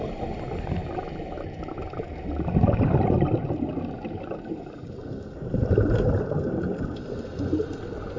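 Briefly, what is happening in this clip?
Scuba regulator breathing heard underwater.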